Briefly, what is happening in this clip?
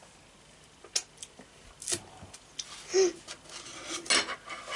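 Metal cutlery clinking and scraping against ceramic plates on a table.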